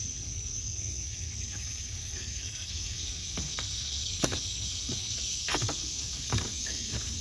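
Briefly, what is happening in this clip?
Frogs calling from a pond in short, downward-sweeping calls, often two to four in quick succession, over a steady high-pitched insect chorus of crickets.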